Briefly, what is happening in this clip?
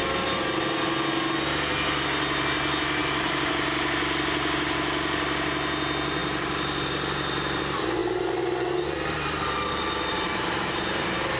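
Challenger MT765C tracked tractor's diesel engine running steadily as it pushes silage up a clamp.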